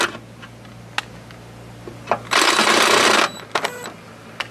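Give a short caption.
Cordless drill with a 31/64-inch bit boring through a truck's steel frame rail, run in bursts.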